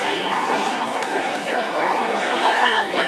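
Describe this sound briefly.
Spectators' voices shouting and talking over one another, a loud, steady mix of many voices.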